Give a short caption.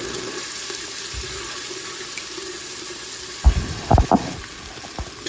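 Aloo matar (potato and pea curry) sizzling in a pan while it is stirred.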